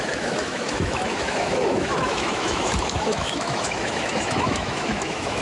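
River water rushing steadily, with faint voices now and then.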